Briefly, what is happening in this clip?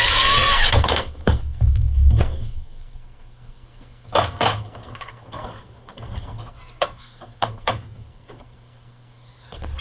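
Cordless drill/driver backing out the fasteners from a diesel air heater's mounting plate during disassembly.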